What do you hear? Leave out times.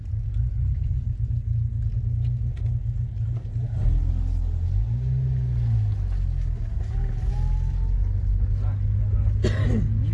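A car driving along wet streets, heard from inside the cabin. A steady low engine drone runs throughout, its pitch drifting slowly up and down with the speed, under road and tyre noise.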